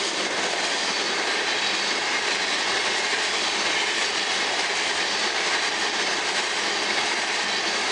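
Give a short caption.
Oil tank cars of a unit freight train rolling past at speed: a steady, loud rush and rumble of steel wheels on the rails.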